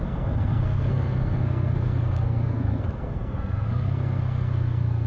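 Honda CB500F's 471 cc parallel-twin engine and exhaust running steadily on the move while the bike slows down, mixed with wind rush. The low engine note breaks off briefly about three seconds in, then picks up again.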